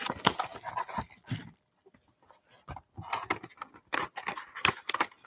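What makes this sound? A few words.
shrink wrap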